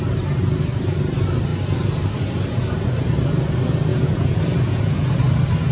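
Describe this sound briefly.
Steady low rumble with an even hiss: constant outdoor background noise with no distinct events.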